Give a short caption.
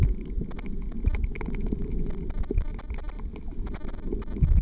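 Water heard through a submerged camera: a loud, muffled low rumble that surges and eases as the water moves, with faint crackling clicks above it.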